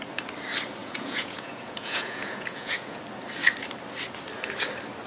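Light, irregular scrapes and ticks of a cylinder head being screwed by hand onto an airsoft rifle's cylinder: metal threads turning and fingers rubbing on the parts.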